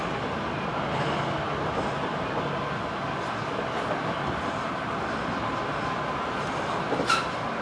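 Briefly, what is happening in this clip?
Electric commuter train running along the line, heard from the front of the train: a steady rolling rumble with small clicks from the wheels.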